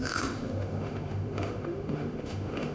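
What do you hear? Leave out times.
A person chewing and crunching food, quietly, with a few short sharp clicks.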